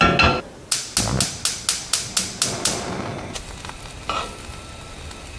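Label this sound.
coffee machine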